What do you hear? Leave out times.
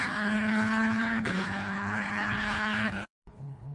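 Rally car engines at full throttle: a first car revs hard, its note rising and falling through gear changes.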